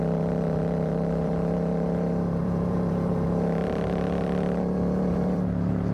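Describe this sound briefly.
Yamaha XSR700's parallel-twin engine running through an Akrapovic carbon full exhaust with the dB killer removed, heard from the rider's seat at highway speed.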